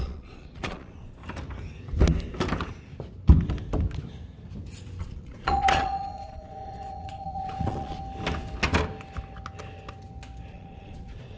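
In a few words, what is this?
doorbell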